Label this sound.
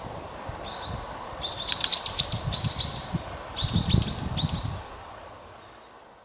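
bird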